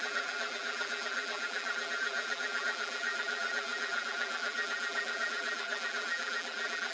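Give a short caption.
Oil film strength test machine running under load: the electric motor turns a roller rubbing against a weighted test sample in hot engine oil, making a loud, steady whine with many tones.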